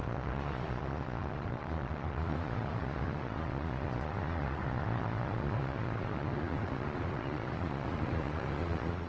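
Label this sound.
traffic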